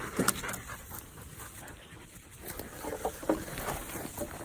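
Hunting hound panting and moving through dry scrub, with a couple of sharp knocks near the start.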